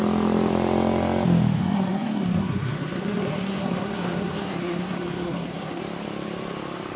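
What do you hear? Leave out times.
Jet engines of a Boeing 737 MAX airliner (CFM LEAP-1B turbofans) on landing approach.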